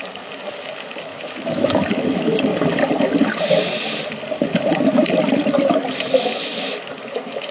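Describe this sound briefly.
Scuba diver's regulator breathing underwater.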